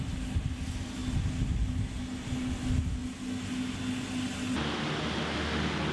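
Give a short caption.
LCAC air-cushion landing craft running its gas turbines: a loud, steady drone from its propellers and lift fans with a heavy low rumble underneath.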